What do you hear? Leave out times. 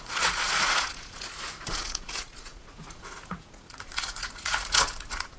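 Foil baseball card pack wrappers crinkling and tearing as they are opened by hand. The rustling comes in uneven bouts.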